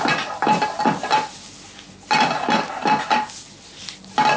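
Vegetables being stir-fried over high heat: a metal utensil clatters and scrapes against a frying pan in three quick bouts, each about a second long. A faint sizzle runs between the bouts.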